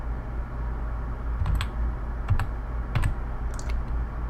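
A few separate, faint keystrokes on a computer keyboard, typing a short word, over a low steady hum.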